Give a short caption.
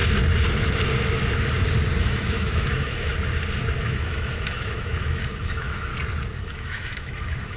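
Kayak paddling: paddle blades splashing into the river and water washing along the hull, over a low rumble of wind on the microphone.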